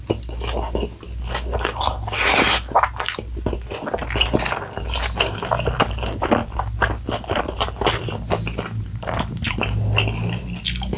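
Close-miked mouth sounds of a man biting into and chewing a slice of bacon potato pizza: a stream of irregular wet clicks and smacks, with one louder crackle about two seconds in.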